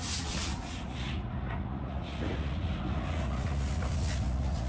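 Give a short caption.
Dried wall putty being sanded with sandpaper.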